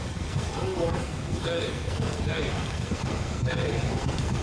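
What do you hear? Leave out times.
Hoofbeats of a horse loping on the soft dirt footing of an indoor arena, under people's voices.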